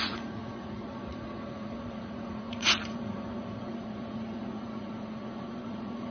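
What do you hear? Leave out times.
Plastic trigger spray bottle squirting water onto a bare MDF board.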